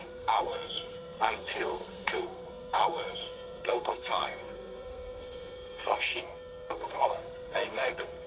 workum, het zool: marina, berth h - the city, the country & me: marina, aboard a sailing yacht
listening to the wheather forecast of the netherlands coastguard at 11 p.m.
the city, the country & me: july 21, 2009
Workum, The Netherlands